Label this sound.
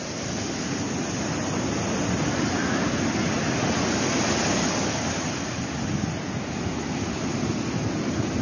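ocean waves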